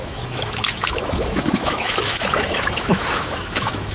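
Hands groping and sloshing in shallow muddy water, with small irregular splashes and drips.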